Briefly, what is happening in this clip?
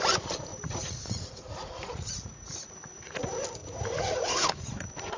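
Scale RC rock crawler's electric motor and gears whining in short bursts as the throttle is worked.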